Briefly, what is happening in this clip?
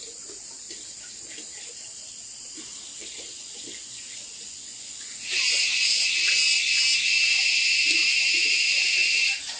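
Insects singing in a high, steady drone.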